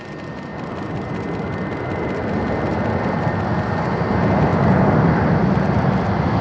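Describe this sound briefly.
Jet engine noise from a Boeing 787 Dreamliner on its landing roll, with its Rolls-Royce Trent 1000 engines.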